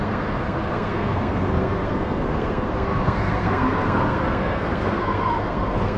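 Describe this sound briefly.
Steady background noise of a large museum hall: an even hiss with a low hum underneath.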